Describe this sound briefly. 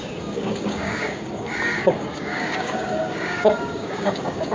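Aseel chickens clucking softly.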